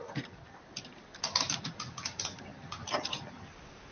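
Computer keyboard typing: short, irregular runs of key clicks, busiest from about a second and a half to two and a half seconds in, with a few more a little after three seconds.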